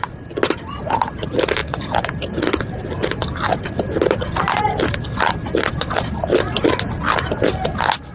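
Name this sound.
clay shards chewing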